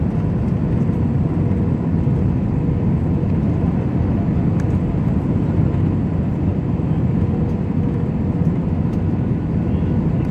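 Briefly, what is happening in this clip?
Steady cabin noise of a jet airliner in flight, heard inside the cabin: engine and rushing air.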